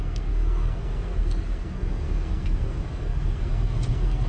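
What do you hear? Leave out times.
Steady low rumble of nearby road traffic, with a few sharp clicks of a metal spoon against the plate.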